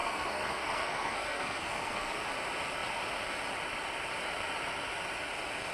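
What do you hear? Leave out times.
Handheld gas torch burning with a steady hiss, its flame played on a pump's brass shaft sleeve to heat it and loosen the thread-locker beneath.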